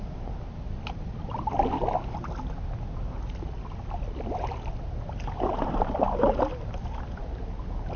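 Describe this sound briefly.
Paddle strokes through shallow marsh water beside a small boat.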